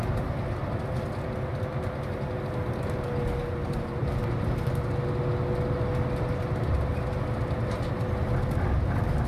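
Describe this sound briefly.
Cabin noise of a city bus on the move: a steady low engine and road rumble with a constant whine running over it.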